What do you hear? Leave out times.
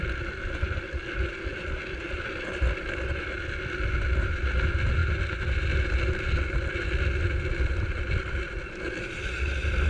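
Drift trike coasting downhill on asphalt: a steady rumble and whir of its hard rear wheels on the road, mixed with wind on the camera microphone, growing louder as it gathers speed.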